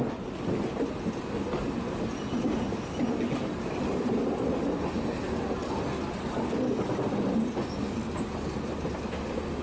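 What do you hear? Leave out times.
Express train coaches running close alongside a moving EMU local train: a steady rumble and clatter of steel wheels on the track, with faint high wheel squeal now and then, heard from the local's open doorway.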